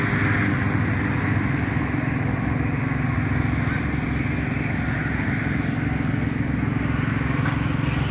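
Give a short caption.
Steady low hum of motor-vehicle engines running.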